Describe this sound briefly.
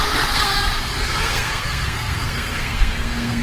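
Parrot Bebop quadcopter's electric motors and propellers buzzing in flight, the whine of several tones wavering up and down in pitch as it manoeuvres, over a low rumble.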